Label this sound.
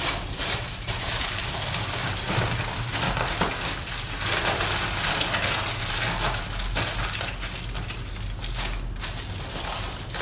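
aluminium foil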